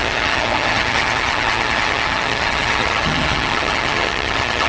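Recovery truck's engine idling steadily while it powers the truck's loader crane.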